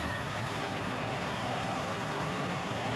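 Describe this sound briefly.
Scania tractor unit driving by close, its diesel engine running as a steady low hum under an even road and wind noise.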